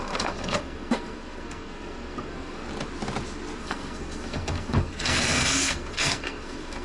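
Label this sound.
cordless drill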